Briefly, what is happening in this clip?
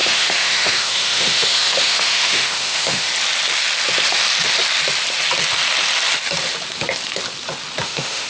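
Fried tofu and vegetables sizzling in soy-based sauce in a non-stick wok while two wooden spatulas stir and toss them, with scraping and light clicking of the spatulas against the pan.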